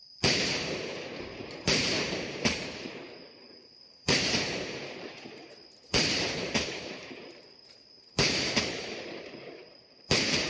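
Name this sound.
fireworks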